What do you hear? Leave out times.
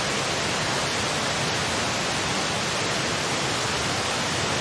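A steady, even rushing hiss that holds unchanged throughout, with no distinct events in it.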